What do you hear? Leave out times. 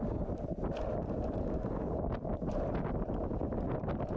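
Wind buffeting the microphone of a camera moving at speed, a steady heavy rumble with frequent short clatters and rattles throughout.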